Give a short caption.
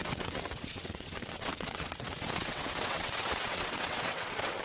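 Heavy wind rushing over a helmet-mounted camera's microphone on a moving motorcycle, steady and loud, with the motorcycle's engine running underneath.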